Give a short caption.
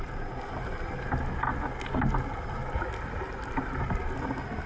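Underwater sound of a boat engine's steady drone, its pitch slowly wavering.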